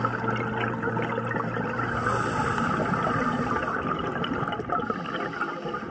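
Muffled underwater water noise with bubbling and crackling, under a low steady hum that fades out about two seconds in.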